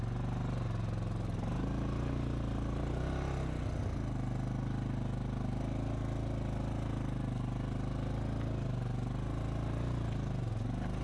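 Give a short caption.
ATV engine running steadily while the quad is ridden slowly along a rough trail.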